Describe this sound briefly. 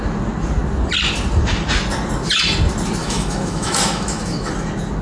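Pet budgerigars giving a few short calls, about four in all.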